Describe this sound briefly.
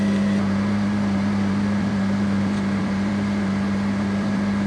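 Morsø EH electro-hydraulic mitre guillotine running: a steady hum.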